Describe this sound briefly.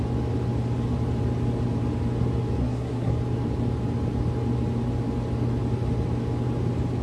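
Miller E2 series electric furnace running in heating mode: a steady blower whir over a low electrical hum, with a thin steady whine above it.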